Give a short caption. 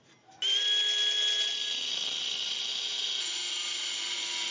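Angle grinder's abrasive disc cutting into the steel jaw of a pair of pincers clamped in a vise.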